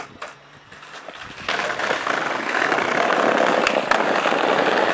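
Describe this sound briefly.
Skateboard wheels rolling over brick pavers.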